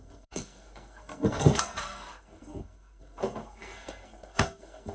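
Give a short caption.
Metal clatter and knocks from a small portable bandsaw being handled and set back upright on its sheet-metal base.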